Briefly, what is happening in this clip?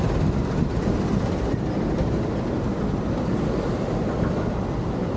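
Road traffic at a city intersection: a steady low rumble of car engines and passing vehicles.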